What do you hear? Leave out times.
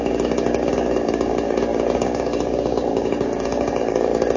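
Ported Neotec NH872 two-stroke chainsaw, a 372-platform saw, running steadily at an even speed on its first start after assembly, on carburetor settings that were never touched.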